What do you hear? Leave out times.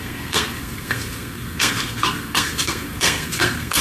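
Playing cards being handled during a card trick.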